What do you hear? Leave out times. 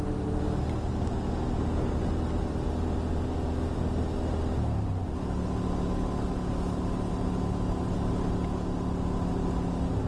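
2006 Ducati Monster 620's air-cooled L-twin running steadily while riding.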